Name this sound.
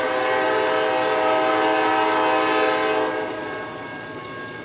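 train horn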